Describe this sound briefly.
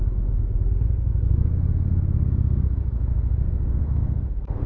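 Harley-Davidson V-twin touring motorcycle under way on a winding road: steady engine note with rushing wind.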